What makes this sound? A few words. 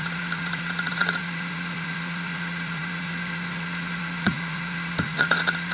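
hard drive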